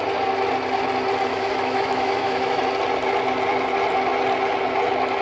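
TV-4 lathe running: its belt drive and change-gear train, including a 3D-printed plastic gear meshing with metal gears, give a steady mechanical hum with several steady tones. It fades out near the end.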